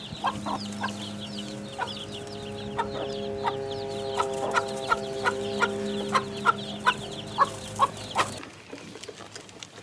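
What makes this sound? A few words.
chicken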